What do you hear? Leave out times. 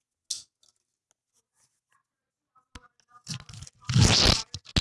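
Rustling and scraping of a phone being handled and jostled against its microphone.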